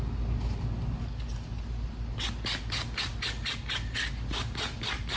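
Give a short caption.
Orange buffer block rubbed quickly back and forth over a long coffin-shaped artificial nail, making rapid scratchy sanding strokes in runs broken by brief pauses.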